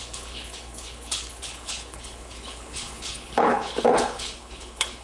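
A dog barks twice in quick succession about three seconds in. Light scrapes and clinks of a metal spoon spreading barbecue sauce in a frying pan come before and after the barks.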